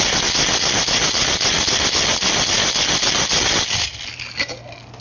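Ice rattling hard inside a Boston shaker (metal tin capped on a pint glass) shaken vigorously, a fast, dense clatter that stops about three and a half seconds in. A single sharp knock comes near the end.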